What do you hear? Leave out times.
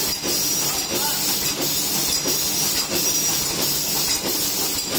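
Automatic plastic flatware and napkin packaging machine running steadily: a continuous hiss with a regular, even ticking from its repeating cycle.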